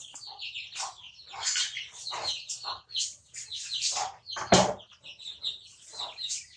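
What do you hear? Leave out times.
Birds chirping over and over in quick short calls.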